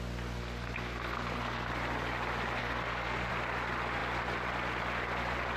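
Audience applauding, building up about half a second in and then holding steady.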